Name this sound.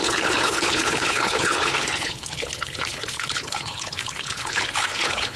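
pouring water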